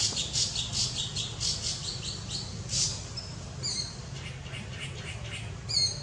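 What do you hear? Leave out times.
A bird calling in rapid high-pitched chattering runs of notes.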